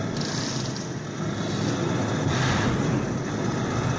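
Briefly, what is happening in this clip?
Horizontal veneer slicing machine running.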